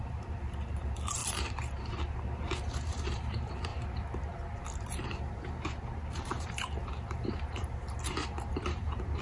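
A person biting and chewing a toasted grasshopper (chapulín): faint, irregular crunches, the loudest about a second in.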